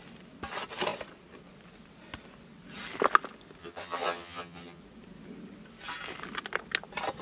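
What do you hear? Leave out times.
Steel shovel scraping and scooping loose broken rock.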